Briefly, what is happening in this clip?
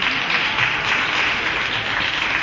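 Table tennis rally: the celluloid ball clicks off bats and table a few times in a large hall.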